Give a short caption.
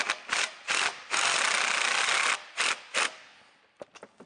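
Impact driver running in the tongue jack's mounting bolts in two spells.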